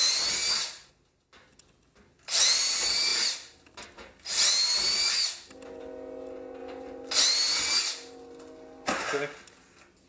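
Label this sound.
power drill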